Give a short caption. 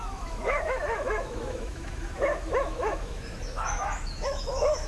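Voices and a dog barking, with many short calls scattered through the first two-thirds, over a steady low rumble.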